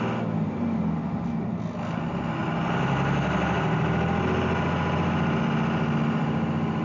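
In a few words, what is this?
diesel truck engine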